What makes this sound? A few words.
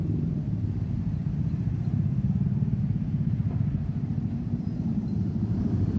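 motorcycles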